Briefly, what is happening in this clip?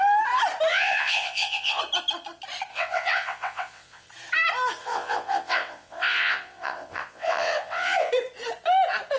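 A woman laughing heartily in repeated bursts.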